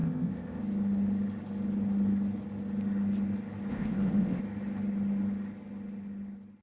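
Boxford lathe running under power while screwcutting, a steady motor hum and gear drone that swells and fades in a regular rhythm. It stops abruptly near the end, leaving only a few faint clinks.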